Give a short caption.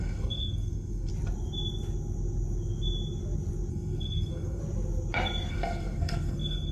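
Spatula tapping and scraping faintly against a ceramic plate as fried squid is served onto it.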